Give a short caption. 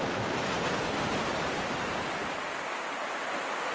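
Sea waves surging and foaming over shoreline rocks.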